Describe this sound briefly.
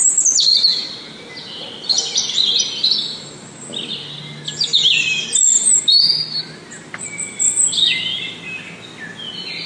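Songbirds singing.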